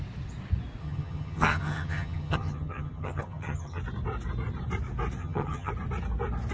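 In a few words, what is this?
dog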